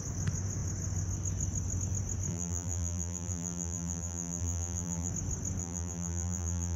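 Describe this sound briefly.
Crickets trilling continuously at a high, steady pitch, with a low rumble of breeze on the microphone.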